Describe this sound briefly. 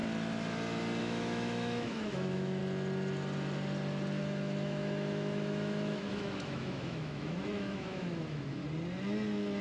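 Renault Clio's engine lapping a circuit, heard from on board and loud throughout.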